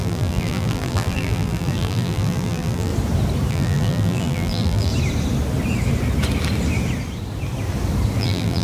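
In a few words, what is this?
snake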